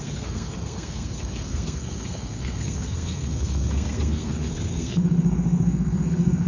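A low, steady rumble, then about five seconds in, a louder, steady engine hum starts abruptly, like a motor vehicle idling close by.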